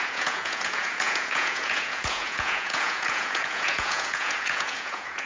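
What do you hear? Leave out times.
Audience applauding.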